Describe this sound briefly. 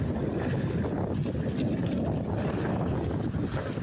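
A fishing boat's engine running steadily at close range, a loud, even, low noise.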